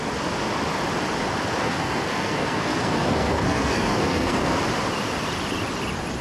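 Ocean surf: small waves breaking and washing up the sand, swelling loudest about four seconds in and easing off.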